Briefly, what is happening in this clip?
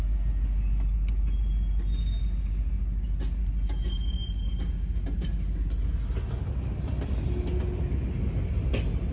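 A diesel-hauled freight train of empty hopper cars rolling past, with a deep, steady rumble.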